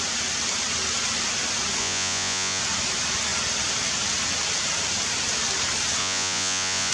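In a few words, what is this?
noise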